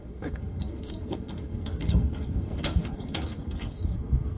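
A ring of keys jangling and clicking against a side compartment's T-handle lock as a key is turned and the handle pops out. It comes as a string of short, irregular metal clicks.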